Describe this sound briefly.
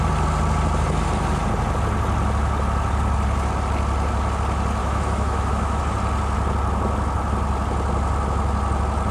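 Cabin sound of a 1966 Reims Cessna F172G light aircraft on the ground, its six-cylinder Continental O-300 engine and propeller running steadily at low taxi power.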